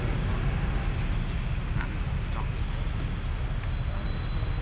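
Outdoor background noise: a steady low rumble, with a couple of faint short chirps about two seconds in and a thin, high steady whistle starting past the middle.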